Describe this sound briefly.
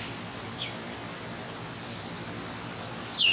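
A small songbird calling in the open: a few short, separate notes that slide down in pitch.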